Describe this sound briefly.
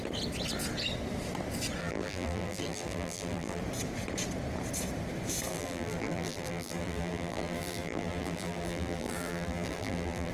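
A tennis ball being hit against a practice wall: sharp pops of racket strikes.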